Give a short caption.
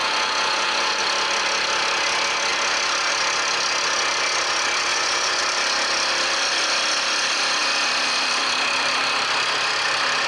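Milling machine fly cutter taking a continuous facing cut across the cast-iron vice ways of a power hacksaw body.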